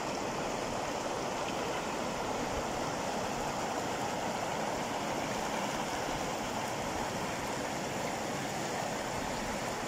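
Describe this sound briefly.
Shallow river running fast over rocks and riffles: a steady rushing of water.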